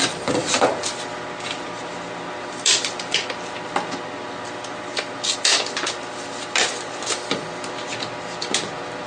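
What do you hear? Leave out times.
Pliers clicking and knocking against the sheet-aluminium radiator scoop and radiator in irregular, scattered strokes.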